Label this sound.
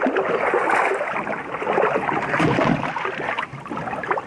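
wading water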